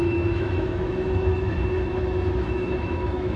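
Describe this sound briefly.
Norfolk Southern freight train rolling by: a continuous rumble of wheels on the rails, with a steady tone running through it.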